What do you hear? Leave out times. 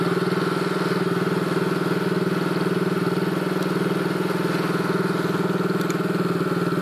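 Honda Dax motorcycle's Lifan 125cc single-cylinder four-stroke engine idling steadily through a Kepspeed aftermarket exhaust.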